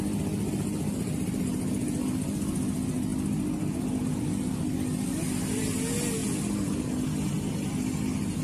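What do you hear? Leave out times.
Several motorcycle engines idling together.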